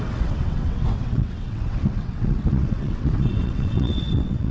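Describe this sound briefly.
Interior noise of a moving city bus: the engine running with a steady low rumble and road noise, and traffic heard through the open window.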